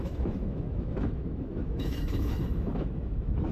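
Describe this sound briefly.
Green Line Express passenger train running on the rails: a steady heavy rumble with scattered wheel clicks and knocks, and several brief high-pitched wheel squeals.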